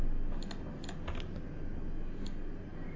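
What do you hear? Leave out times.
Computer keyboard keys being tapped in scattered, irregular clicks.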